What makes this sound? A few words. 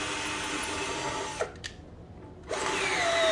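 drill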